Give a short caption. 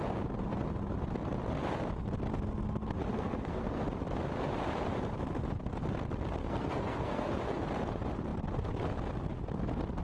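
A vehicle's engine pulling along the road, with wind and road noise.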